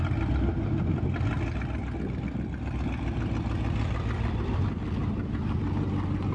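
1979 Chrysler New Yorker's V8 engine running at low speed with a steady, low note that shifts slightly about four and a half seconds in.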